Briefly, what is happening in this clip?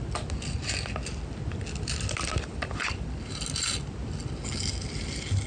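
Slime squeezed and squished by hand.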